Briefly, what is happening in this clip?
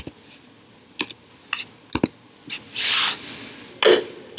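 A few sharp, separate computer keyboard clicks as a line of code is typed.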